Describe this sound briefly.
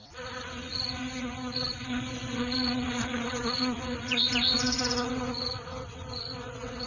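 Honeybees buzzing at a flower.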